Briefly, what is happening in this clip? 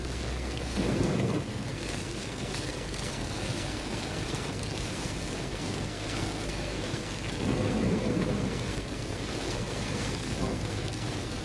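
Heavy rain pelting a moving car's windshield and roof, with tyres on the wet road, as a steady wash of noise.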